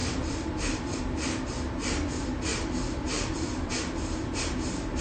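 A woman breathing rapidly in and out through her nose with her mouth closed, a quick even train of sniffing breaths about three to four a second: a fast nasal breathing exercise, like a dog panting but through the nose.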